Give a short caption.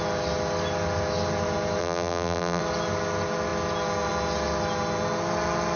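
Camera quadcopter drone hovering in the air, its propellers giving a steady multi-toned hum that holds the same pitch throughout.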